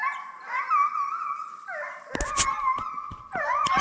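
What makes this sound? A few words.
dog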